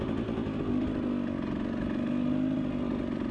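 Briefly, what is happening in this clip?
A 300cc two-stroke dirt bike engine running at low to middling revs on slow, technical singletrack. Its pitch rises and falls continually with the throttle, with brief dips where the rider backs off and a few short knocks from the bike over rough ground.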